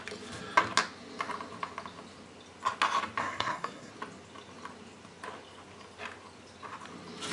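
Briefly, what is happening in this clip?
Small plastic toy figurines being handled and set down on a wooden table.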